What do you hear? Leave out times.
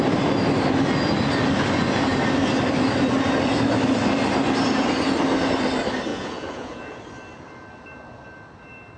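Freight cars of a BNSF intermodal train, flatcars loaded with highway trailers, rolling past with a loud steady rumble of wheels on rail and a steady hum.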